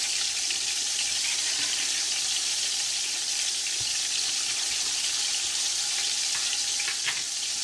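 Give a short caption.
Chicken pieces frying in a skillet under a glass lid, a steady loud sizzle.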